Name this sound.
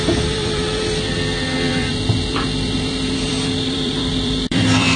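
hammer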